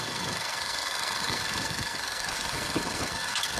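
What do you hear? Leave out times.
A 15/70 IMAX film camera running during a take.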